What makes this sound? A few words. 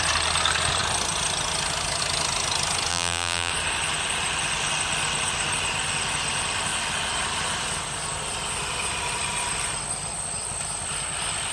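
tractor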